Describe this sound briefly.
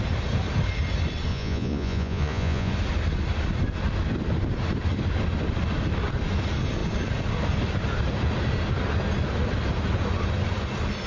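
Loaded coal hopper cars of a Union Pacific coal train rolling past steadily, a continuous rumble of steel wheels on rail with faint high wheel squeal.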